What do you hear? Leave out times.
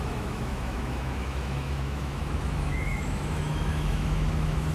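Road traffic noise: vehicle engines running close by over a continuous rumble of passing traffic.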